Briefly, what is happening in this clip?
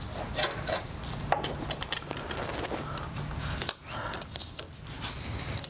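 A screwdriver working the screws at the fuel pump opening of a BMW K100 motorcycle's tank: small metal clicks and scrapes, scattered through, over a steady low hum.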